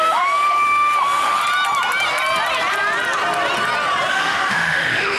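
Players' sneakers squeaking on a hardwood gym floor as they run, with many short curving squeaks and a few held ones, over steady crowd voices from the stands.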